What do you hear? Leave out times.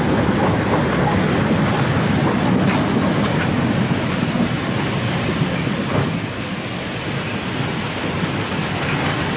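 Narrow-gauge steam train, tank locomotive 99 1772 hauling coaches, rolling in alongside the platform: a steady rumble and clatter of wheels on the rails with a few brief high wheel squeals.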